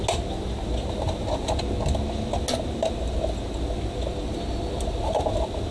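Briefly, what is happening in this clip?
Plastic housing of a MINISO A18 portable speaker being pried open with a thin metal pry tool: sharp clicks and snaps at irregular intervals, about eight in all, as the tool works along the seam and the clips give. A low steady background noise runs underneath.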